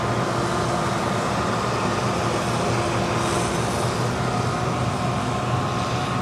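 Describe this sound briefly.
Case IH Axial Flow 2388 combine harvester running steadily while harvesting corn: a low mechanical drone with a steady whine above it.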